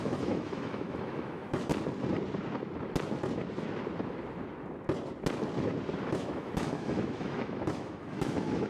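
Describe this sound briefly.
Gemstone Fireworks Bull Fighter 36-shot barrage cake firing.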